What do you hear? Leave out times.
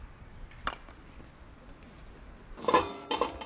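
Firewood being split on a chopping stump.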